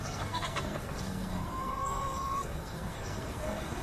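A faint animal call: one thin drawn-out note, lasting about a second around the middle, over a steady background hiss.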